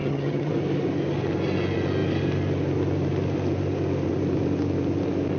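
Steady in-flight drone of a Consolidated B-36 bomber's six piston engines and pusher propellers, a low hum made of several steady tones.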